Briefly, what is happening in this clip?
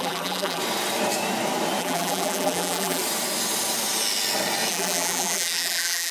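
Homemade LPG-fired jet turbine built from a vacuum-cleaner motor, running with gas burning in its combustor: a steady, loud rush with a faint whine.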